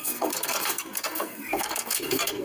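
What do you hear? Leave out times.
Wrench turning a stabilizer link nut: a run of quick, irregular metal clicks and scrapes.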